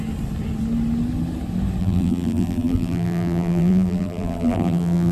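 A car engine holds a steady note, then accelerates with its pitch rising for about three seconds before dropping abruptly near the end as it shifts up a gear.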